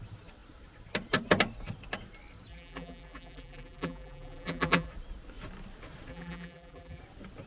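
Scattered sharp clicks and small knocks of hand tools and wiring being worked on in a car's engine bay: a quick run of clicks about a half to one and a half seconds in, a single click about three and a half seconds in and a close pair about four and a half seconds in.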